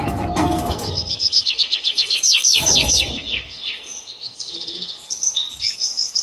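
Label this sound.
budgerigar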